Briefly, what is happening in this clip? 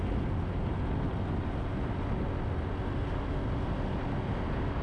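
Steady wind rush on the microphone with road rumble from a bike riding along an open road, even and unbroken throughout.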